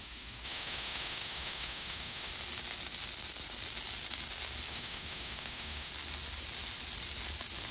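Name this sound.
frying meat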